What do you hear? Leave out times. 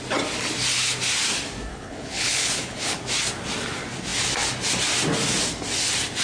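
A cloth rubbed against the surface of a cardboard box in repeated brushing strokes, coming in bunches with short pauses between them.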